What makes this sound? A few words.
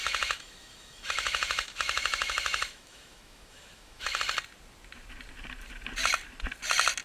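airsoft gun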